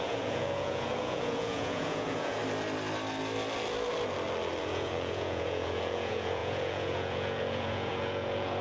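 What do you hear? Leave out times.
Two drag-racing muscle cars launching together and running down the strip at full throttle. Their engines are loud and continuous, and the pitch shifts several times during the run.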